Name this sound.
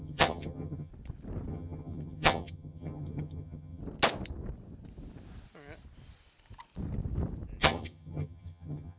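gunshots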